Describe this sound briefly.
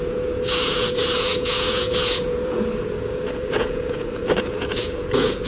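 A gravity-feed paint spray gun hissing in repeated bursts as the trigger is pulled for each pass and released between them. A steady hum runs underneath.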